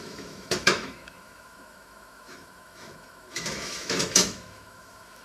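Metal oven rack, loaded with a lidded cast-iron pot on a wooden board, slid into an oven on its runners, with a couple of sharp clacks about half a second in. A few seconds later a second cluster of metallic clunks and scrapes as the lower oven tray is handled, the loudest clunk near the end of it.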